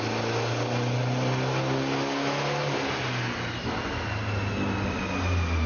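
Turbocharged Hyundai Genesis Coupe engine running on a chassis dyno, its pitch easing slowly downward as the revs fall. Near the end a thin high-pitched whine sets in, sliding slowly lower.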